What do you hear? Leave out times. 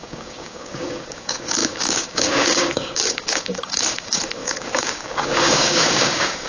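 Lop-eared rabbits biting and chewing a fresh celery stalk.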